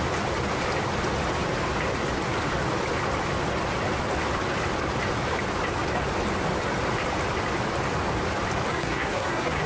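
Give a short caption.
Steady rain falling, an even dense hiss of drops that holds at one level throughout.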